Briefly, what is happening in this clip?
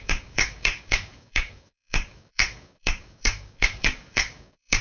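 Short, dry, click-like hits from the EZdrummer 2 virtual drum kit, auditioned one hit at a time.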